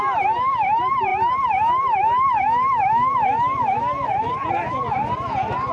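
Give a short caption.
Emergency-vehicle siren in a fast yelp.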